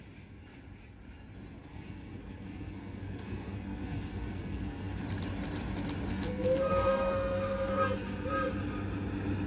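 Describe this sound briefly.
ALCO S2 diesel locomotive's turbocharged engine growing louder as the train approaches.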